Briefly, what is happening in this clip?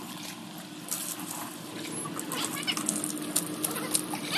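Water from a garden hose pouring and trickling over a Dalmatian and onto a wet wooden deck as the dog is washed, with scattered short splashes and a faint steady hum underneath.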